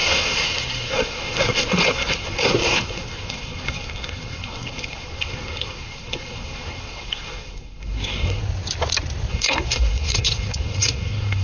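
Metal hand tools clicking and clinking against coolant hose clamps and fittings in a car's engine bay while the hoses are worked off the thermostat. There are a few clicks near the start and then a quiet stretch. About two-thirds of the way in, a quick run of sharp metallic clicks starts over a low steady hum.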